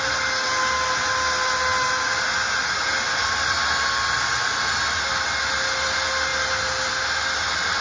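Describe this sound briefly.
Bosch trim router working as the spindle of a CNC gantry router, running at full speed while it engraves letters into a wooden sheet. It makes a steady high-pitched whine whose pitch wavers slightly as the bit cuts.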